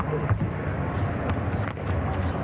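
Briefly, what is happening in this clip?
Tennis stadium crowd murmuring between points, a steady mass of many overlapping talking voices.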